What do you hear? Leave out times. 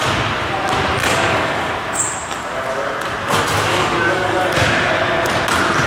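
Basketballs bouncing on a hardwood gym floor and knocking sharply at intervals, heard in a large hall, with people's voices talking throughout.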